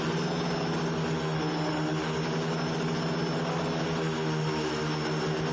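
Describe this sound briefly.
Quadcopter's electric motors and propellers buzzing steadily at close range, heard from a camera mounted on the craft.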